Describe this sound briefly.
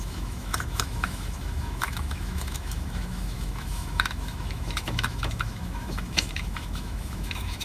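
Small irregular clicks and light taps of a screwdriver and fingers working a new cam cap plug into an engine's cylinder head, over a low steady hum.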